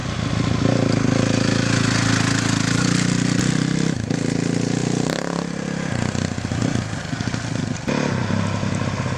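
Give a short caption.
Honda CRF450 dirt bike's single-cylinder four-stroke engine revving hard and easing off again and again as it is ridden on a dirt track, the pitch rising and falling through the gears. Scattered sharp clicks cut through the engine sound.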